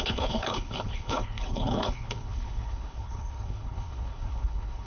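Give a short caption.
Light metallic clicks and clinks of small steel parts being handled: diesel glow plugs and multimeter test probes.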